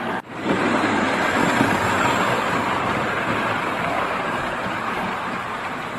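OO gauge model train running on its track close by: a steady rushing rumble of small wheels on rails. The sound drops out briefly just under half a second in, then carries on.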